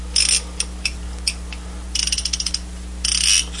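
Koken Zeal 3/8-inch flex-head ratchet with its new 72-tooth mechanism being worked by hand: three short runs of fast, fine clicks, with a few single clicks between them.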